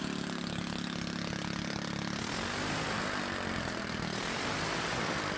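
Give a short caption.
See-through glass-head Briggs & Stratton single-cylinder engine running loud on nitromethane, its speed rising and falling several times.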